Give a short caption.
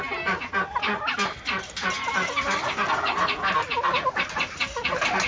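A flock of young hens clucking, many short clucks overlapping without a break.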